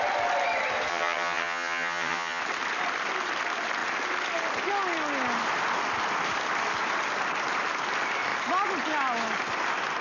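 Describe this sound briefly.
Studio audience applauding steadily, with a few voices calling out over the clapping.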